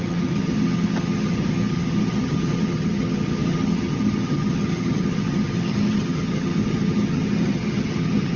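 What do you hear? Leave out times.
Steady, loud drone of engine and airflow noise inside the cabin of a Boeing 777-300ER airliner, with a thin steady whine above the low rumble.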